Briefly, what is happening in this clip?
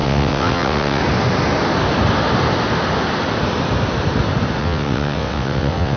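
Ocean surf breaking and washing up the sand, a steady rushing, with wind buffeting the microphone.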